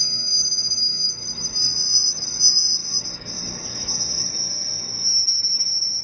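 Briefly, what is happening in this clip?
Shrill, high-pitched tones from a sand-covered Chladni plate driven by a tone generator.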